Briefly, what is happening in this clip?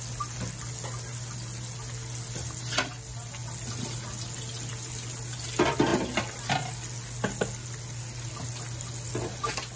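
Flour-coated sardines frying in hot oil in a pan, a steady sizzle over a low hum, with a few sharp knocks and clatters.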